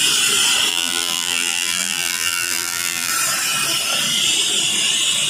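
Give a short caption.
Outdoor ambience in light drizzle.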